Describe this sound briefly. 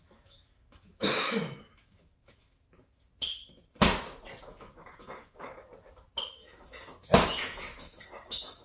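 Boxing gloves striking a hanging heavy punching bag.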